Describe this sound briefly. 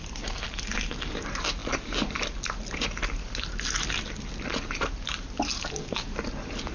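Close-up chewing and biting of seasoned (yangnyeom) BBQ Golden Olive fried chicken: irregular crunching and crackling of the fried coating.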